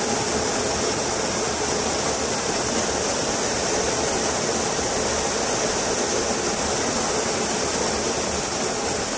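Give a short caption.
Steady jet engine and airflow rush heard from inside a jet's cockpit in flight, unchanging throughout.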